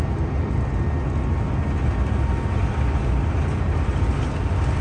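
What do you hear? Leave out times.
Cabin noise of an Airbus A350-900 during takeoff: its Rolls-Royce Trent XWB engines and the airflow give a loud, steady, deep rumble with a faint thin whine above it.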